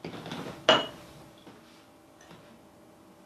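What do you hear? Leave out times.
A drinking glass handled and set down on a table.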